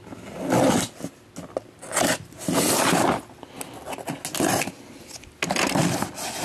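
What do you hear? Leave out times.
Cardboard shipping case being opened by hand: packing tape tearing and box flaps scraping and rustling, in irregular strokes of rasping and crinkling.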